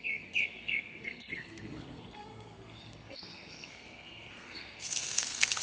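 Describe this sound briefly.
Onions frying in hot oil in an iron kadai over a wood fire.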